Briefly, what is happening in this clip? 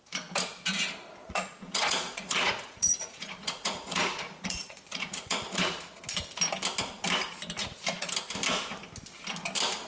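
A 68-year-old DoAll bandsaw blade shear worked by hand on a strip of bimetal bandsaw blade.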